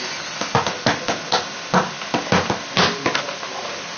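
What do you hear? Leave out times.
Irregular series of sharp clicks and snaps as rubber bands are worked on a plastic loom with a plastic hook, the bands snapping on and off the pegs.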